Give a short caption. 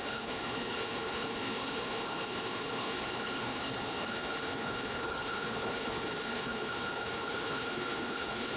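Horizontal boring mill's facing head cutting the face of a large metal workpiece. It makes a steady, loud scraping machining noise with a few steady whining tones from the spindle and drive.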